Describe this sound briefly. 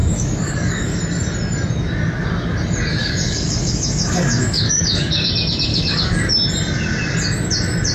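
Birdsong played on a television's speakers from a bird video: birds singing in repeated short, rapid high trills and chirps.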